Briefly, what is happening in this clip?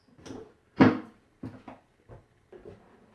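Household knocks and bumps.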